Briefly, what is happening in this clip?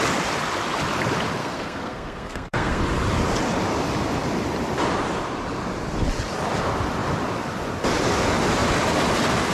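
Small ocean waves breaking and washing up a sandy beach.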